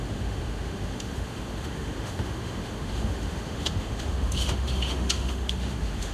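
Close-miked eating of crisp fried fish: chewing with small crunches and mouth clicks, thickest over the second half, over a steady low hum.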